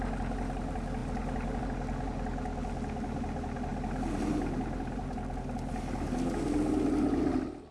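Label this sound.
car engine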